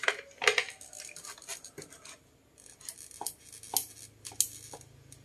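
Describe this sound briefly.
Handling noise from a hot glue gun being worked around the joint of a plastic bouquet holder and a foam disc: scattered clicks, taps and scrapes of plastic and foam.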